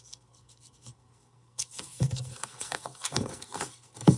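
Paper rustling and soft knocks as a book-page concertina book is handled and lifted off the table, starting about two seconds in.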